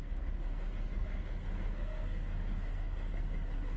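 SU45 diesel locomotive's Fiat engine idling at a standstill: a steady low rumble.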